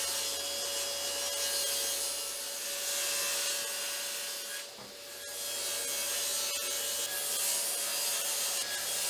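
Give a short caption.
Table saw ripping 3/4 inch Baltic birch plywood: the hiss of the blade cutting through the sheet over a steady whine from the spinning saw.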